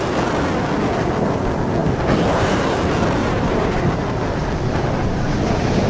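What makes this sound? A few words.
rumble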